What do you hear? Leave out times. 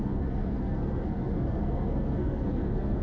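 Steady road and tyre noise from a car at motorway speed, heard from inside the cabin, with a low, even engine hum underneath.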